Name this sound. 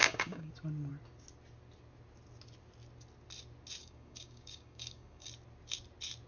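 gems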